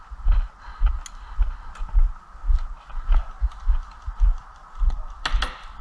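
Footsteps on dry grass and dirt, about two a second, each step a dull thud on the body-worn camera with gear rustling. A louder rustle comes a little after the middle.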